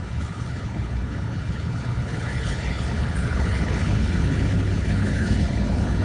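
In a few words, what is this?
train horn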